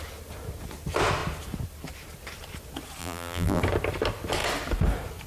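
Hard plastic clicks and knocks from hands handling a cordless chainsaw, with one sharp click about half a second in and a cluster of knocks near the end; the saw's motor is not running.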